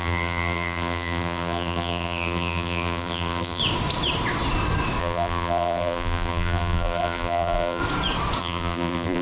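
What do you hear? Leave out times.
Spotted dove cooing.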